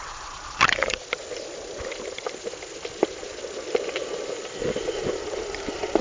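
Water splashing over an action camera as it dips below the surface about half a second in, then the muffled underwater rush heard through the camera, with scattered crackling clicks.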